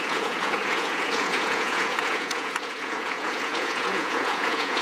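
Audience applauding steadily, a room full of hands clapping.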